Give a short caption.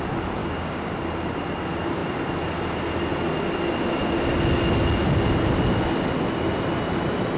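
A car driving slowly through a parking garage.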